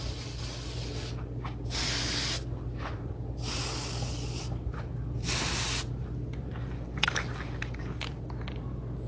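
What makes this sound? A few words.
spray paint can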